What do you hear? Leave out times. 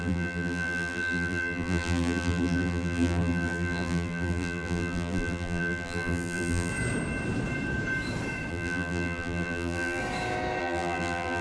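Double-stack intermodal container train rolling past on well cars, a steady rumble of wheels on the rails.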